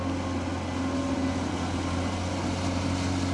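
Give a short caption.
Heavy diesel engines of a Caterpillar excavator and haul truck running.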